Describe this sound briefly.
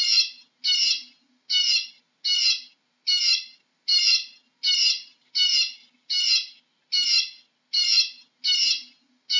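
Eurasian bullfinch calling.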